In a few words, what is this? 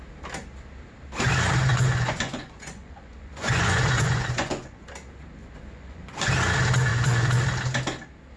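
snowmobile engine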